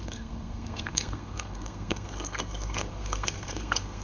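Close-miked chewing with the mouth closed, a mouthful of soft dushpere dumplings: small wet clicks and smacks, one sharper click about a second in.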